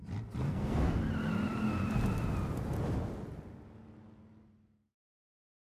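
A car engine revving hard with a high squeal over it, peaking for about two seconds and then dying away to silence about four and a half seconds in.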